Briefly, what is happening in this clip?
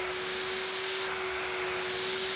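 Miele S126 bagged stick vacuum cleaner running steadily at full suction, a steady high motor whine over rushing air, as its handheld nozzle is drawn across carpet.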